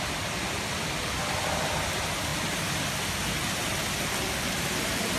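Small tiered fountain splashing, heard as a steady, even rushing noise.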